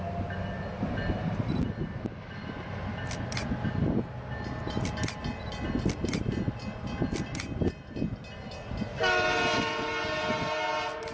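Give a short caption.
Low rumble of an approaching diesel train with scattered clicks.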